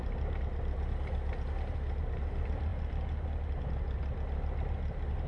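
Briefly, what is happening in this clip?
BMW F800GS parallel-twin engine running as the motorcycle is ridden, heard from a camera mounted on the bike.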